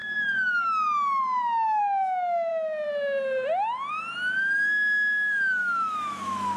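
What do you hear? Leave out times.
Fire apparatus siren wailing, about six cycles that each rise quickly, hold briefly and fall slowly, under a low diesel engine rumble.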